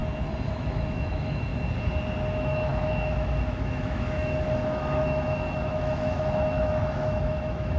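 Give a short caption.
Cessna 208B Grand Caravan's PT6A turboprop engine at takeoff power during the takeoff roll, heard at a distance: a steady whine over a low rumble.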